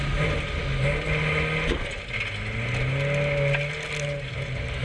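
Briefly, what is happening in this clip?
Race car engine heard from inside the cockpit, running hard and rising and falling in pitch again and again as the car accelerates and lifts around a short oval.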